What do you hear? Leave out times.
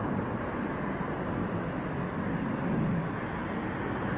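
Boeing 777-212ER jet engines giving a steady, broad rumble as the airliner rolls out on the runway after touchdown.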